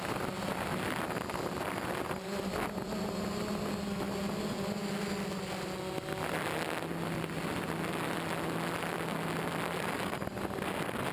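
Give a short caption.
Phantom quadcopter's electric motors and propellers droning steadily, heard from on board with wind rushing over the microphone.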